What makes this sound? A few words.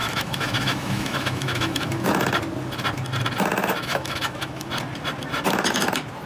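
hand tool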